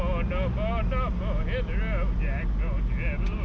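Steady engine and road noise inside a moving ute's cab, with a man singing over it in a wavering voice.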